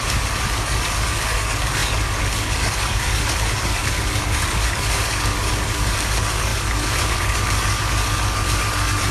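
A boat under way at a steady speed: a continuous low rumble with wind buffeting the microphone and a faint steady whine over it.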